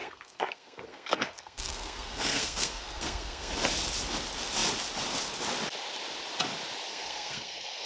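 Footsteps crunching through dry fallen leaves and gravel, with many short clicks and knocks. A low rumble runs under them from about one and a half to five and a half seconds in.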